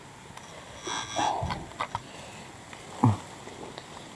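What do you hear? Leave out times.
Footsteps scuffing and sliding on a steep muddy forest trail.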